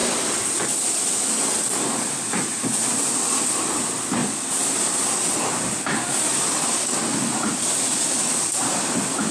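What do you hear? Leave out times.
Carpet-cleaning extraction wand on a vacuum hose pulled over wet carpet: a steady rushing hiss of suction with a high whine, swelling and easing with each stroke, with a few sharp clicks.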